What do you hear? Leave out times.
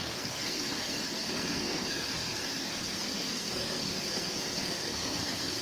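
Petrol-engine portable horizontal band sawmill running steadily while its band blade cuts through a log, a constant engine noise under a loud high hiss.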